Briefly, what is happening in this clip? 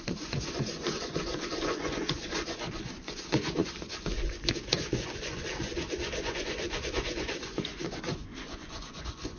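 Toothbrush scrubbing a small Brembo brake caliper hardware part, wet from a soak in white spirit, in quick continuous back-and-forth strokes to lift the dirt and grime.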